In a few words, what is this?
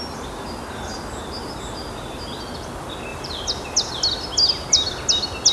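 songbird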